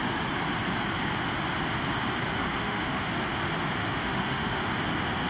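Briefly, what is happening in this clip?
Fountain water falling as a circular curtain from a raised rim and splashing into the basin, a steady rushing splash.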